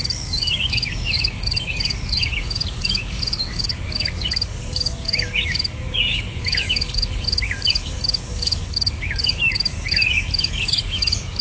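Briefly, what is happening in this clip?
Crickets chirping in a steady, evenly pulsed rhythm, with many short, quick bird chirps over them and a low steady rumble underneath.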